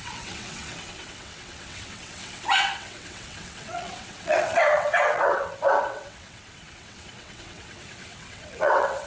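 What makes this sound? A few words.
dog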